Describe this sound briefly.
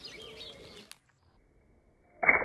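A water balloon bursting as a dachshund bites it.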